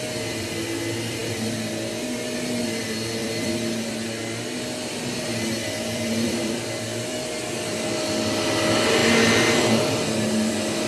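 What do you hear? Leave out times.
Shark Navigator upright vacuum cleaner running steadily on carpet, its motor hum swelling louder several times as it is pushed back and forth, loudest when it passes right by.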